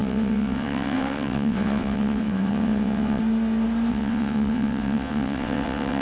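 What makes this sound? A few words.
rally car engine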